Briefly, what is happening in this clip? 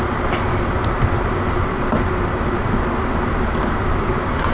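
Scattered, irregular clicks and keystrokes from a computer keyboard and mouse being worked, over a faint steady hum.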